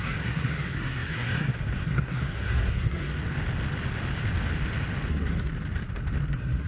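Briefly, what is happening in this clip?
Steady drone of a jump plane's engine and propeller heard through the open door.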